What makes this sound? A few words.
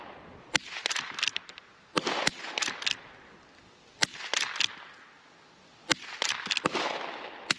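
rifle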